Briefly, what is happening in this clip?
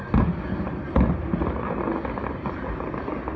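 Aerial fireworks bursting.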